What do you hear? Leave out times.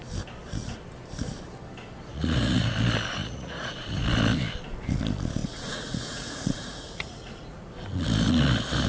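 Mixed-breed dog snoring loudly in its sleep.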